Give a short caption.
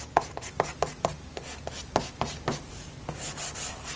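Derwent XL charcoal block worked over smooth pastel paper, blending the colours: a quick, irregular run of short taps and scrapes with softer rubbing between them.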